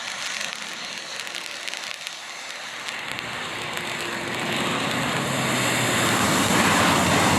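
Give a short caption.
Honda CR-V's engine working hard as the car ploughs through deep mud, with wheels spinning and mud spraying.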